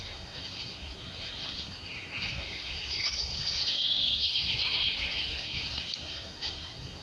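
A songbird singing a fast run of rapidly repeated high notes from about one and a half to five seconds in, over a low steady rumble from the moving bike. A single sharp click about five and a half seconds in.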